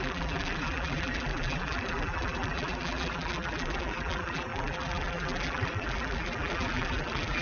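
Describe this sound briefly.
Tractor engine idling steadily, with a few sharp metal clinks from the three-point hitch lift arms and implement pins as they are handled.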